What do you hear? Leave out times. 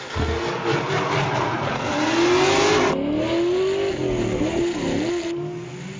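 Ford Mustang drift car's engine revving up and down with tyre squeal and burnout noise, in several passes with abrupt cuts between them.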